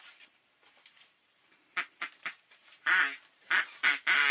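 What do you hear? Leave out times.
A hand-held bird call (appeau) blown in cupped hands: a few light clicks.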